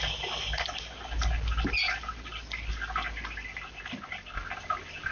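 White slime being kneaded and stretched by hand, giving faint scattered wet clicks and small pops.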